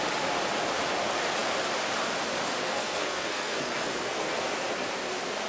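Steady, loud wash of splashing water from water polo players sprinting for the ball at the swim-off, starting abruptly.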